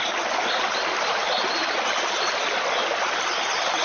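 Small taiga river running steadily over a shallow riffle, an even rushing of water.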